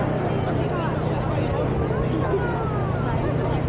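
Crowd chatter with no clear words, over a steady low engine hum.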